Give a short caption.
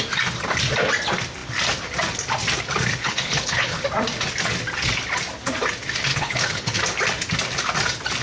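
Hands scrubbing and squeezing wet paper against the ridged washboard of a plastic laundry tub: irregular wet scraping and squishing as the soaked paper is broken into papier-mâché pulp.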